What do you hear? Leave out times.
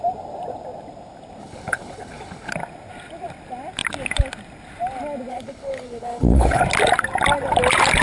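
Whitewater heard from a submerged camera after a capsize.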